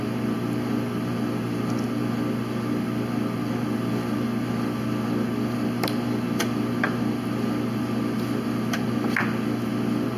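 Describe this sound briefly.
Steady low mechanical hum, with a few sharp clicks of chess pieces set down on the board and a chess clock being pressed.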